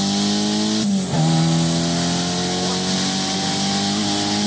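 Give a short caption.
Turbocharged VW Gol G2's engine heard from inside the cabin, accelerating through the gears: the engine note climbs steadily, drops at each gear change, and the pattern repeats several times, with one stretch where it falls away as the throttle eases.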